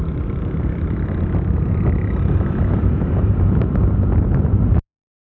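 Riding noise on a Yamaha Aerox scooter: wind rushing over the handlebar-mounted microphone together with the scooter's engine running, growing steadily louder. It cuts off suddenly about five seconds in.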